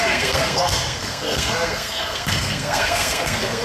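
A basketball being dribbled on a gym floor, a series of low thuds, under voices from players and spectators.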